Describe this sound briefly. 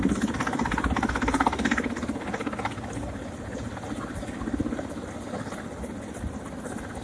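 Mi-8 helicopter's turbines and rotor running steadily as it hovers with a slung load.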